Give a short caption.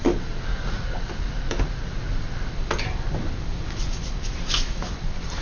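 A few soft clicks and brushing sounds of a person's hands tapping and sliding against each other while signing, over a steady electrical hum and a faint high whine from the recording.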